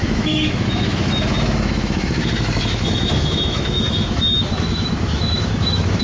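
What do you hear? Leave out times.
Yamaha R15 V4's 155 cc single-cylinder engine being blipped up and down over and over through an aftermarket Akrapovič-style slip-on muffler being test-fitted.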